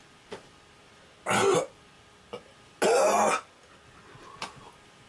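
A man coughing and clearing his throat twice, a short harsh cough and then a longer, louder one about a second and a half later, set off by the burn of a capsaicin-extract hot sauce in his mouth and throat.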